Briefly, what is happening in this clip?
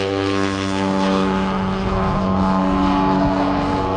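Radio-controlled model airplane's propeller engine running at a steady pitch.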